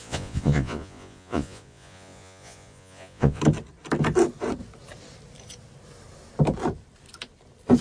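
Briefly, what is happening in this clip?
Hand tools striking and prying at a wooden boat's planks as rotten planking is broken out: sharp, irregular knocks, some single and some in quick clusters, with pauses between.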